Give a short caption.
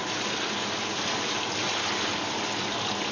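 A thin stream of water running over bassoon key posts and splashing into a sink: a steady hiss.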